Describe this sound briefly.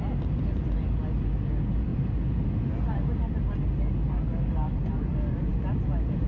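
Steady low rumble of an Airbus A319's cabin in descent: engine and airflow noise heard from inside the cabin, with faint passenger chatter over it.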